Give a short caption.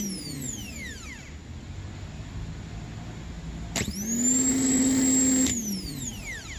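Gear-reduction starter motor from a 2006 Pontiac GTO 6.0L LS2, spinning free on the bench under power after its brushes and commutator were cleaned.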